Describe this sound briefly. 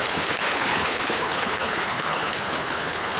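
TAF articulated forestry skidder's MAN 160 hp diesel engine running under load as it drags logs, growing gradually fainter as it pulls away.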